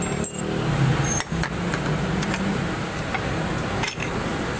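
A few sharp clinks and knocks of metal parts being handled as a large air impact wrench is taken apart, over steady workshop background noise.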